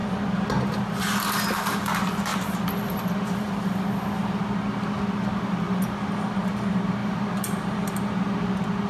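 A steady low machine hum, with scattered metal clinks and rustling as gloved hands handle a MIG welding gun and its cable into position for welding.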